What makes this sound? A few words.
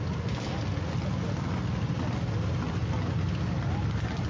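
lawn mower engines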